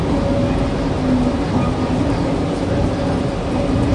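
DFW Skylink airport people-mover train running, heard from inside the car: a steady low rumble with a faint motor hum.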